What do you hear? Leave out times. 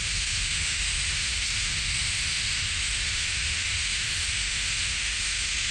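Steady rushing hiss of a huge flock of common starlings wheeling low overhead.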